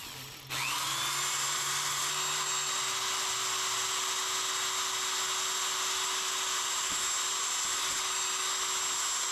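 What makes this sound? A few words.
electric drill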